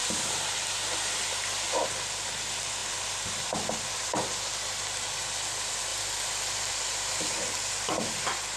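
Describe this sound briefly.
Onion-and-egg bastilla filling sizzling in a pot as a wooden spatula stirs it, with a few short knocks and scrapes of the spatula against the pot.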